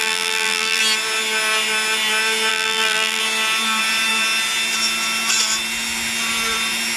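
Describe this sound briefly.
Dremel rotary tool running steadily at high speed, its small bit scrubbing grime off an aluminium compressor valve plate. A constant whine that shifts slightly in pitch now and then, with a scratchy rubbing where the bit works the metal.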